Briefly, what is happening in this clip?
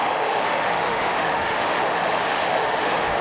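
Long intermodal container freight train rolling past, its wagons rattling and clattering over the track, with a faint wheel squeal on the curve.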